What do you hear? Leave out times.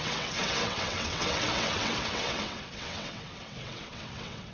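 Hail hitting a window.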